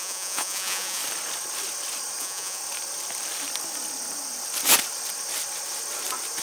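An engine running steadily under a high hiss, with one sharp knock about five seconds in.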